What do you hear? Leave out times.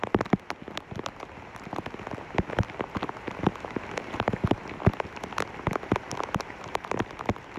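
Heavy rain falling on broad plant leaves: a steady hiss of rain with many sharp individual drop strikes.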